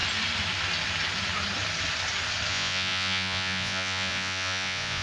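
Potato and aubergine pieces frying in oil in a pan, with a steady, even sizzle.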